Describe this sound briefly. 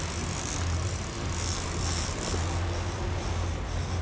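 Twin outboard engines of a World Cat 325CC catamaran running steadily under way, a constant low drone mixed with the rush of water and wind.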